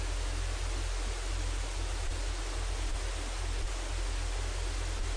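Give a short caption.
Loud, steady static hiss with a low rumble underneath, masking any other sound.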